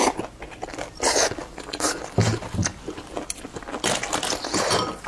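A person chewing a mouthful of food with leafy greens, picked up close by a clip-on microphone, with sharp mouth clicks and louder spells of chewing that come and go unevenly.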